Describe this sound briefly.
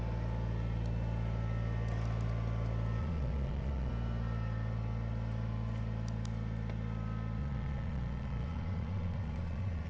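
Kubota BX23S compact tractor's three-cylinder diesel engine running steadily.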